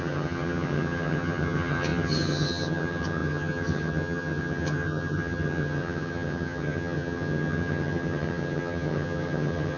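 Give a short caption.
Pilatus PC-12 NGX's single PT6A turboprop engine and propeller running steadily at taxi, heard inside the cockpit as a dense, even drone with a thin, steady high whine over it. A few faint clicks come and go.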